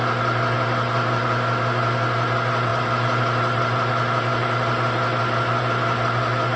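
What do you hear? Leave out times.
Metal lathe running under power: a steady, even hum with several constant whining tones from the motor and headstock gearing.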